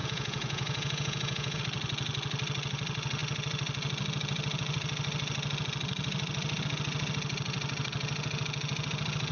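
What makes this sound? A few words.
scooter engine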